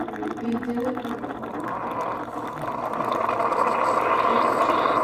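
Single-serve coffee brewer dispensing coffee in a thin stream into a mug, the liquid splashing and filling with the machine's hissing brew noise, which grows louder about halfway through.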